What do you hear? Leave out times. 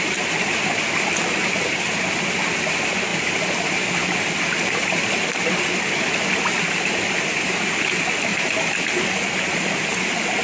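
Shallow stream running over rocks with a steady trickling rush. Short splashes and knocks come here and there as meat is cut and rinsed in the water.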